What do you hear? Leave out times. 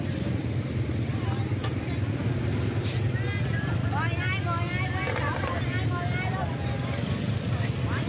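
Busy outdoor market ambience: scattered voices of vendors and shoppers over the steady low hum of motorbike engines running nearby.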